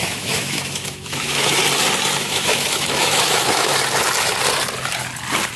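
Dry leaves crinkling and rustling as they are handled and piled onto a small campfire, a dense, continuous crackly rustle.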